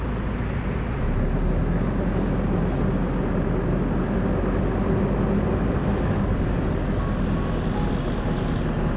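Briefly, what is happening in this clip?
A car driving, with a steady engine hum and road noise throughout.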